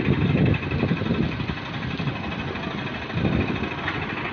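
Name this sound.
scooter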